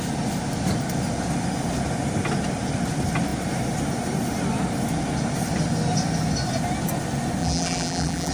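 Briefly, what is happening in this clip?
Steady engine and road noise of a moving vehicle, heard from inside the cabin.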